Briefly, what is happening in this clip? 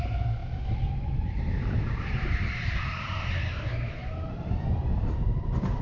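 Electric go-kart's motor whining from onboard, its pitch rising and falling as the kart speeds up and slows for corners, over a steady rumble of the kart on the track.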